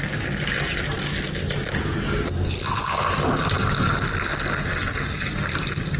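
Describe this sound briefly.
Hot milk poured in a steady splashing stream from a steel vessel into glass mugs over instant coffee powder.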